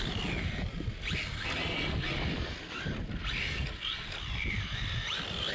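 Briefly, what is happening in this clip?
Brushless electric motor of a 4WD RC drift car (Remo Hobby Smax chassis) whining up and down in pitch as the throttle is worked. Heavy wind buffets the microphone.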